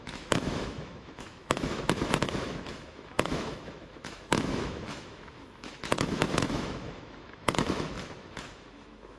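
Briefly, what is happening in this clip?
Aerial fireworks display.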